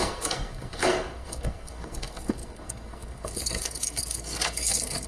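A bunch of metal keys jangling, densest for about two seconds near the end, after a few sharp knocks in the first second.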